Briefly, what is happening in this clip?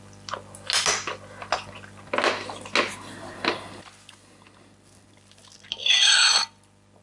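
Metal fork on a plate: a few sharp clinks as the cake is cut.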